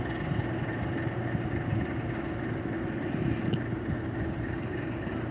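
Diesel engine of a purse seine fishing boat running steadily as it heads out of the harbour, a low steady hum. A single sharp click a little after the middle.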